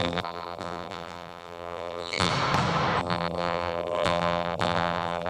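Indoor volleyball practice: balls being struck and bouncing on the court, with short high squeaks and players' voices, all echoing in a large sports hall. It goes quieter briefly about half a second in, then picks up again.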